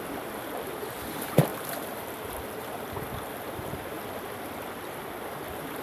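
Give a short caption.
Shallow stream running over rocks, a steady rush of water.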